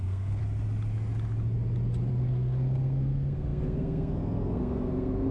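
1949 Chevrolet 3100 pickup's first-generation small-block Chevy V8 running steadily, then rising in pitch about three and a half seconds in as the truck accelerates.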